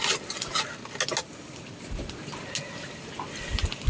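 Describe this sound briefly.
Scattered light clicks and metallic clinks, irregularly spaced, as a wire fish-grilling basket is handled and set over a pot of glowing charcoal.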